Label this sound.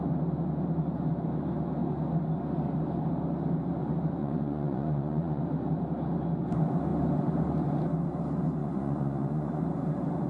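airliner cabin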